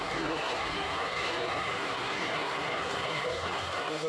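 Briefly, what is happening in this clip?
Hand-held immersion blender running in a bowl of melted butter with sugar and vanilla sugar, whipping it until foamy. A steady motor whine whose pitch shifts a few times.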